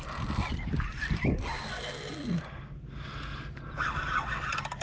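Wind rumbling steadily on the microphone, with scattered handling noise and a quick run of clicks near the end.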